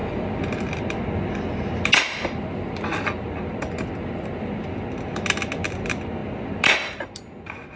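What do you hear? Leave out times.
Chef's knife cutting through a slab of hard, fridge-cold caramel, each cut ending in a sharp knock of the blade against the cutting surface.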